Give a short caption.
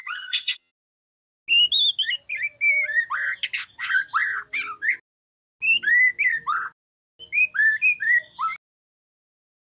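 Juvenile white-rumped shama singing: fast runs of varied whistled and chattering notes in four short phrases with brief pauses between.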